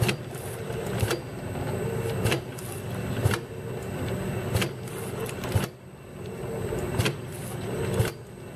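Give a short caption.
CX-LT automatic labeling machine for glass dropper bottles running.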